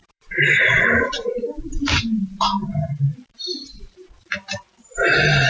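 Wordless vocal sounds from a man, with a sharp click about two seconds in as a ceramic figurine is set down.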